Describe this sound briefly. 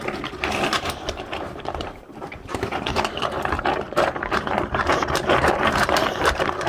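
Boxer dog eating dry kibble greedily from a stainless steel bowl: rapid crunching and chomping, with kibble and bowl clattering.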